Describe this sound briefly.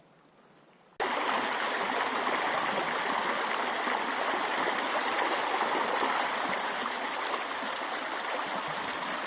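Shallow rocky creek rushing and splashing over stones, heard close to the water.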